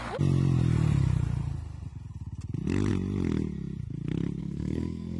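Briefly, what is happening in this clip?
Dirt bike engines revving in a run of short separate clips.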